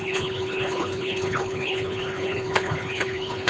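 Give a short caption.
Coop birds chirping and clucking on and off, over a steady hum.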